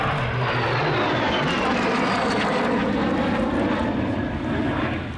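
Lockheed T-33 jet trainer's turbojet passing overhead: a loud rushing jet noise with a high whine that falls in pitch as the jet goes by, fading out near the end.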